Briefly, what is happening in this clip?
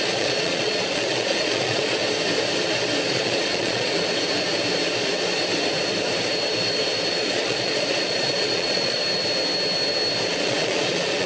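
MiG-15 jet fighter in flight heard from inside the cockpit: steady jet engine noise and rushing air, with a thin high whine, holding an even level with no change in power.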